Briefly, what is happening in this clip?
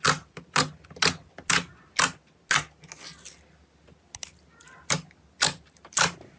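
Hands squishing and kneading slime.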